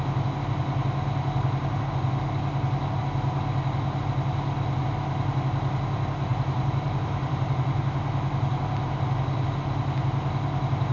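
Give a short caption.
Diesel engines of an HT400 twin pumping unit running steadily, a loud, even machine drone that holds unchanged.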